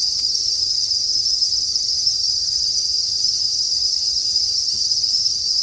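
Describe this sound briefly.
Steady, high-pitched buzzing of an insect chorus in trackside scrub, unchanging throughout.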